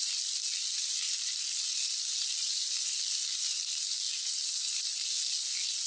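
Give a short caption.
Food sizzling as it fries in a hot wok.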